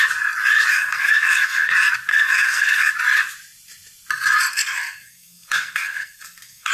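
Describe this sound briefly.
Metal spoon stirring an oil and spice mixture in a ceramic bowl, scraping round the bowl in quick continuous strokes with short pauses.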